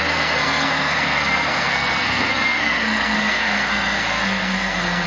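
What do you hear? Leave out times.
Western Star 6900 off-road dump truck's diesel engine running loud and steady while the telescopic hoist cylinder raises the 40-ton dump body.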